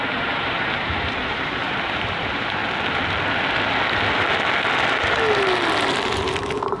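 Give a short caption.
Onewheel electric board rolling over asphalt toward the camera, a steady rushing tyre noise that grows louder as it approaches.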